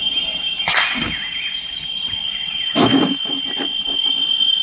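Steady, high-pitched insect drone with faint bird chirps. A sharp click comes about a second in and a duller knock near three seconds.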